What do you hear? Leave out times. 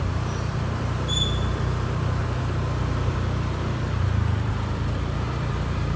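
Steady low engine hum of a motorbike running at slow, even speed, with no rise or fall in pitch.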